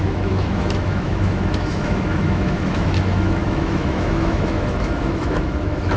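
A passenger train at a platform: a steady low hum with scattered clicks and knocks, and a few brief squeaks near the end.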